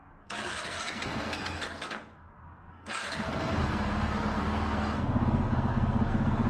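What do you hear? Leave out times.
A 2022 Honda CRF450R's 450cc single-cylinder four-stroke engine being started cold on its choke.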